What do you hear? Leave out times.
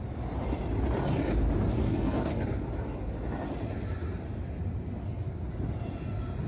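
Double-stack intermodal container well cars rolling past at speed.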